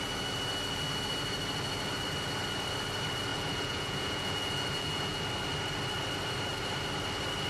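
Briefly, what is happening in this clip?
Case IH Magnum tractor's diesel engine running hard under load at around 1,800–2,000 rpm, with a steady high whine over the engine's rumble that sinks slightly in pitch as the engine speed sags.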